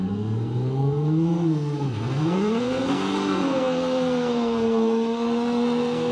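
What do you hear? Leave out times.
An SUV engine revving up and down again and again, its pitch rising and falling.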